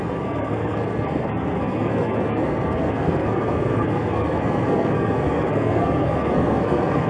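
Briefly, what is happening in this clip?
Steady rushing noise of highway traffic going by on a snowy road, picked up by a patrol car's dashcam; it grows slowly louder.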